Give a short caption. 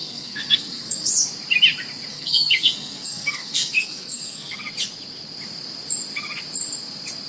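Outdoor nature ambience: many short bird chirps and calls scattered over a steady, high-pitched insect drone.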